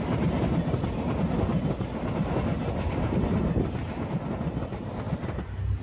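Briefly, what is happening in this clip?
JR Shikoku 2700 series diesel express train passing close by, its engines running and its wheels rumbling and clattering along the rails.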